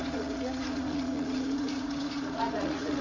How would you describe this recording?
People walking and talking. Tech Note : Sony PCM-M10 internal microphones.